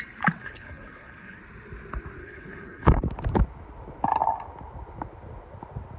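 A small die-cast toy car dropping into a pool of water: a few light knocks, then a cluster of sharp knocks and a splash about two and a half seconds in, and watery gurgling after.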